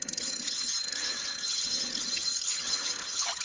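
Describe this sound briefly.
Spinning reel being cranked to reel a hooked fish up through the ice hole, its gears whirring and clicking.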